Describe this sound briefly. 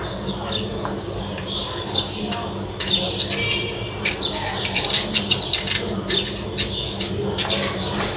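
Fresh flat green beans being snapped and trimmed with a small knife.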